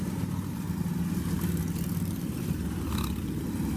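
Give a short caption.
A line of touring motorcycles, Harley-Davidson V-twins among them, rumbling past at low speed one after another.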